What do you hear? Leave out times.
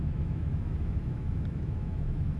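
Jet airliner cabin noise at a window seat beside the wing-mounted engine as the plane rolls along the ground: a loud, steady, deep rumble.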